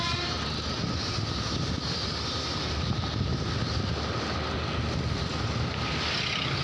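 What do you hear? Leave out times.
Motor scooter riding in traffic: a steady engine and road rumble with wind on the microphone, and a few short horn toots.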